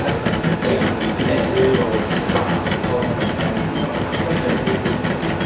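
AxiDraw pen plotter's stepper motors whirring in a rapid run of short spurts that keep shifting in pitch as the pen traces a jagged random-walk line.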